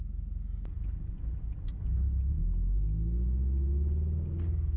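Subaru BRZ flat-four boxer engine with catless headers and a cat-back exhaust, heard from inside the cabin, running on a freshly flashed stage 2+ tune. It rumbles low, then gets louder and climbs in pitch under acceleration from about two seconds in, dips briefly near the end and climbs again.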